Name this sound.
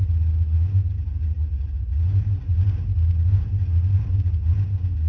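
drag car engine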